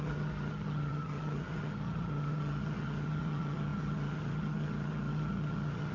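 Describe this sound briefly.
Honda GCV160 single-cylinder engine on a pressure washer running at a steady speed just after a pull start on choke.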